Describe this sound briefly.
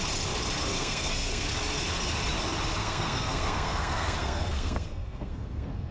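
Mine-train roller coaster running along its track: a loud, steady rumble of the cars and wheels.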